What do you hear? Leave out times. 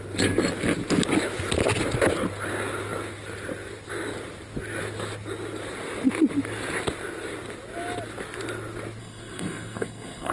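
Close rustling, scraping and knocks as a paratrooper moves about in tall grass after landing, his gear brushing the helmet-mounted camera.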